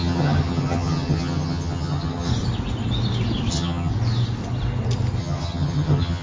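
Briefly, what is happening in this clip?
Small birds chirping in short calls over a steady low hum, with a few faint clicks.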